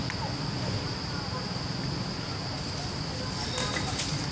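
Steady high-pitched drone of insects in the forest. A sharp click comes just after the start, and a few more clicks come about four seconds in.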